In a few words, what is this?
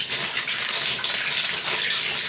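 bathtub tap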